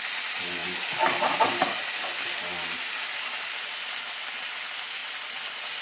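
Steak, mushrooms and onions sizzling in butter in a frying pan, a steady hiss. About a second in, a quick run of clicks and scrapes of a fork against the pan as the food is moved.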